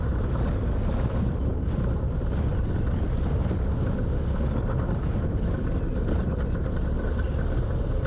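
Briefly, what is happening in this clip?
Steady loud rush of wind on the microphone together with rolling tyre noise from an engineless gravity race car coasting downhill on asphalt, heard from a camera mounted on the car.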